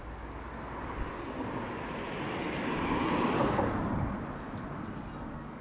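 A motor vehicle passing by on the road. Its noise swells to a peak about three seconds in, then fades.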